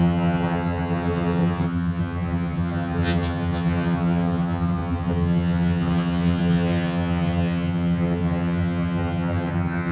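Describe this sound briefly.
Street traffic: car engines running and vehicles passing close by on a town road, with tyre and road noise.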